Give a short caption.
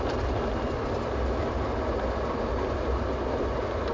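Steady road and engine noise inside a moving vehicle's cabin, with a few faint rattles.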